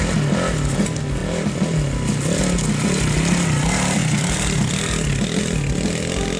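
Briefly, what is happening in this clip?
Small dirt bike engine riding past, its pitch rising and falling again and again as the throttle is worked.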